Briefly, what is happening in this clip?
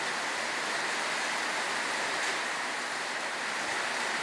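Heavy rain pouring down steadily in a constant hiss, splashing onto a flooded concrete courtyard.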